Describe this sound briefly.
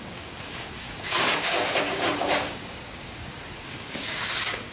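Irregular scraping and rubbing as wet mortar is packed in around a steel I-beam lintel set in a stone wall, in bursts over a steady background hiss.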